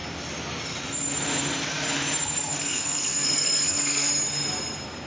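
Passenger train coaches' wheels and brakes squealing with high, drawn-out whines over a low rumble as the arriving train slows to a stop. The squeal swells about half a second in and fades near the end.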